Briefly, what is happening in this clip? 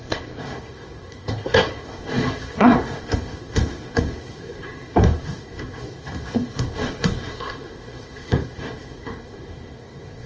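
Wooden spoon and other utensils mashing boiled potatoes in a glass bowl, knocking and scraping against the glass in irregular clicks and knocks.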